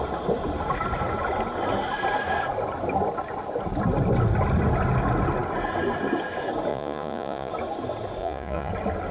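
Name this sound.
scuba bubbles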